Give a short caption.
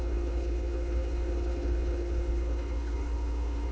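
Steady machine hum with a strong low drone and several steady tones, unchanging throughout.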